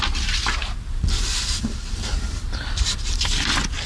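Sheets of paper rustling and crinkling as they are handled and shuffled, in several short spells.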